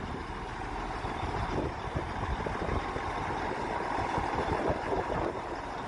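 Diesel engine of a rail utility track vehicle (UTV, a track-maintenance rail vehicle) running steadily as it rolls slowly along the track past the platform.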